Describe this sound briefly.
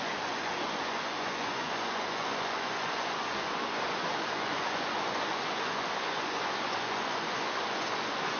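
River water flowing, heard first underwater as a muffled low rumble with a few faint ticks.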